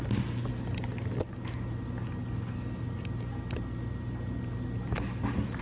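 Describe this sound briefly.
Scattered light clicks and taps of a fork against a plastic meal-prep container while eating, over a steady low room hum.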